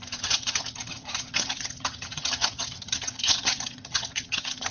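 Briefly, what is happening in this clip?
Foil wrapper of a trading-card pack being crinkled and torn open by hand: a dense, irregular crackle of foil.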